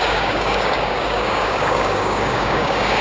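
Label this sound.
waves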